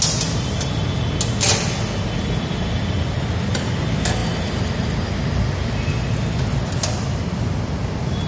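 Scattered sharp clicks from steel dissecting scissors and forceps snipping and knocking as they cut open the heart's pulmonary veins, over a steady low background rumble.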